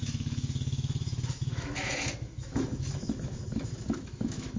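Hand tractor's single-cylinder diesel engine running with a steady, fast chug. There is a short hiss about two seconds in. After that the chugging drops back under a run of irregular knocks.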